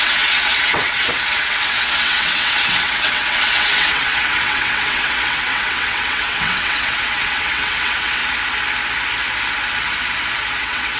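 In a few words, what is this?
frying meat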